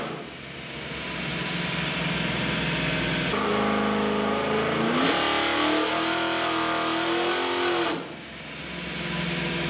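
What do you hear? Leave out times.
Chevrolet 1500 pickup's engine being run on a chassis dynamometer, its rear tyres turning the rollers.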